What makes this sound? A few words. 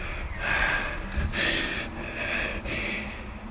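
breathing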